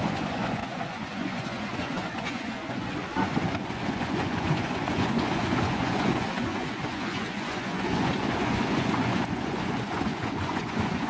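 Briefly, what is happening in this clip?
Dense, continuous splashing and churning of water as a mass of fish leap and thrash inside a seine net being hauled through a pond.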